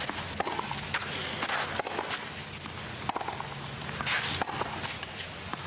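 Tennis stadium crowd murmuring between points, with scattered sharp knocks of a tennis ball being bounced on the court before a serve.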